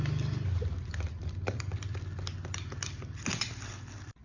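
Clear plastic wrapping crinkling and rustling, with scattered sharp clicks, as hands pull and tear it open around a bale of clothing. A low hum runs underneath and fades, and the sound cuts off abruptly near the end.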